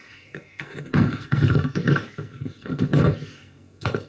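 A few irregular knocks and clunks as the electric food chopper's motor unit and lid are handled on its glass bowl, with no motor running.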